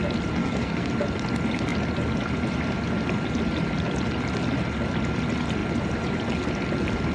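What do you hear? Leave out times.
GE dishwasher running mid-cycle: water spraying and sloshing steadily inside the tub over the hum of the wash pump, with a thin steady whine.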